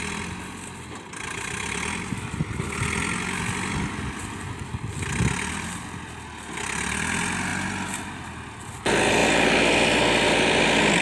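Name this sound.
tractor engine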